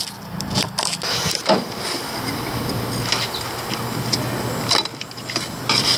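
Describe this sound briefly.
Hands and a thin hand tool working among the wiring and plastic parts of an engine bay, unplugging the coolant temperature sensor's electrical connector: scattered light clicks and scraping.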